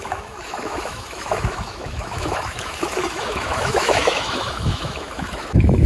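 Small wavelets lapping onto a beach of coral (maerl) gravel, the water fizzing and crackling as it runs over the fragments, building to a fuller wash about three and a half seconds in. Near the end a low rumble of wind on the microphone sets in.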